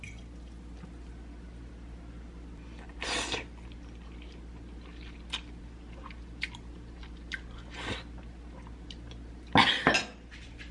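A person eating instant ramen noodles with a fork from a ceramic bowl: a few short slurps and chewing, with faint clicks from the fork on the bowl. A louder burst comes about nine and a half seconds in.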